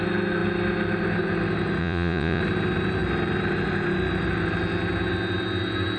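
Quadcopter's electric motors and propellers running in flight, heard from on board as a loud, steady multi-tone whine that shifts slightly in pitch as the motor speeds change.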